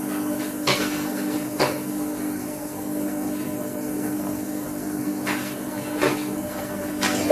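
A steady low hum runs throughout, with a handful of short, sharp clicks and knocks scattered across it, the loudest a pair near the end.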